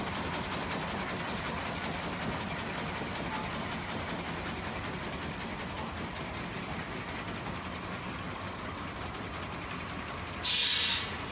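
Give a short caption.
Stationary steam engine running steadily, driving the sawmill's belt pulley and flywheel, a continuous low mechanical hum.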